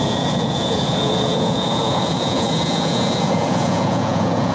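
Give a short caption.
Tram running along its track, heard from the driver's cab: a steady rolling rumble of wheels on rail.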